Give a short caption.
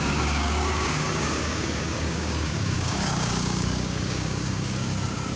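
A motor vehicle's engine running, a steady low drone whose pitch shifts slightly, over a broad background hiss.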